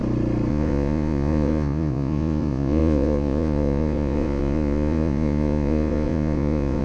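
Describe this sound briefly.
Single-cylinder four-stroke dirt bike engine running as the bike is ridden.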